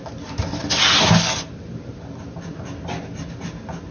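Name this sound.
eraser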